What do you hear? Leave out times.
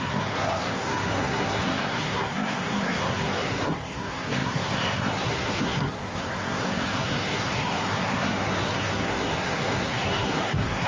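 A Henry cylinder vacuum cleaner running on carpet: a steady hiss of suction over a low motor hum, dipping briefly a few times as the floor tool is moved.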